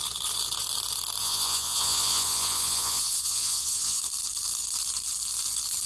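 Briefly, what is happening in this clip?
Automatic orbital pipe-welding machine's gas metal arc running on a steel pipe joint: a steady crackling hiss of the welding arc.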